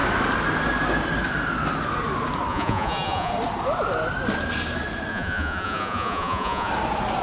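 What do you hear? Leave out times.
Emergency vehicle siren wailing.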